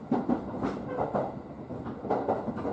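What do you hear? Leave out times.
Running noise of a 211 series electric train heard from inside the passenger car: a steady rumble with repeated knocks of the wheels over rail joints.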